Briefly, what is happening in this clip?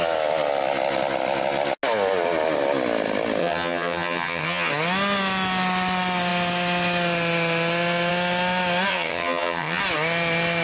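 Stihl two-stroke chainsaw running at high revs while sawing through a log.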